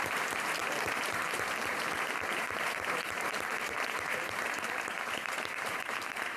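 Audience applause: many people clapping at once, slowly dying down, with single claps more distinct near the end.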